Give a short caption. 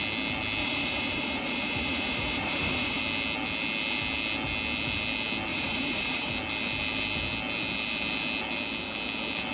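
Pulsed square-wave AC TIG welding arc from a TIG-200ADP inverter welder in 2T pulse mode, a steady high buzz with a regular pulsing beat.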